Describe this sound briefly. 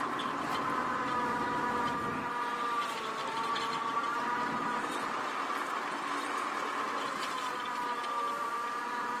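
Diesel truck engine running the boom truck's winch as hay bales are hoisted. Its steady whine rises and falls gently in pitch with each lift.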